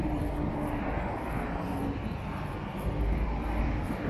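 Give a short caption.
Road traffic on a city street.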